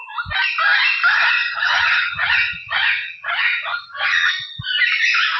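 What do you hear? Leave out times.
Diademed amazon parrot calling.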